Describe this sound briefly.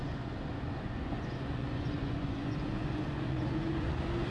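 Motor scooters passing on a wet road, their engines and tyres swelling and fading several times, over a steady low rumble.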